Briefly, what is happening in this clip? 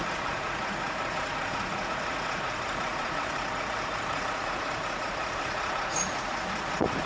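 Steady city traffic noise from a jammed, snowy street: a constant hum of idling cars and buses, with a few scattered sharp knocks.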